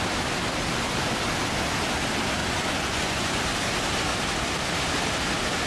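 River water pouring over a dam spillway and churning through rocky rapids below in a wide flow: a loud, steady rush of white water.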